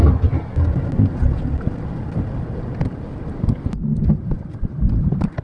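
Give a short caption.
Yamaha outboard motor pushing the boat at low speed, a steady low hum. Irregular low thumps and knocks run over it.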